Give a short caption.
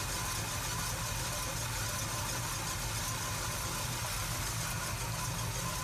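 A 1974 Chevrolet C10's small-block V8 idling steadily just after starting, running on a newly replaced fuel pump.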